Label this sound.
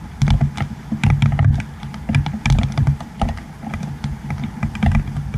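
raindrops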